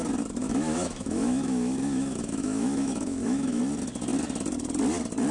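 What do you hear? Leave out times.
KTM EXC 250 single-cylinder two-stroke dirt bike engine revving up and down under constant throttle changes as it climbs a rocky trail, with rocks and the bike clattering.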